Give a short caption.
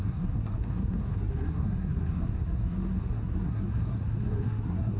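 Yamaha V Star 1300's V-twin engine running steadily under way, heard from the rider's seat.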